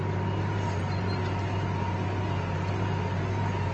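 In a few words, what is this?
tractor engine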